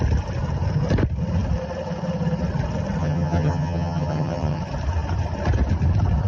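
Miniature live-steam Sentinel DG6 steam wagon running along, heard close from on board: a dense, uneven low rumble with scattered clicks and one sharp knock about a second in.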